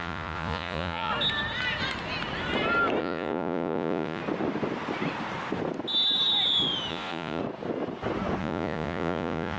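Women footballers shouting and calling to each other on the pitch, over a rushing noise of wind on the microphone. About six seconds in there is a high, falling call.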